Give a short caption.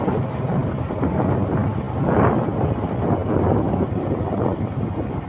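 Motorcycle engine running at a steady cruising pace, with road and wind noise.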